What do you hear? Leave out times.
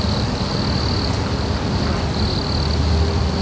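Wood crickets (Nemobius sylvestris) singing in chorus: a soft, continuous high churring trill that swells and fades a little in strength.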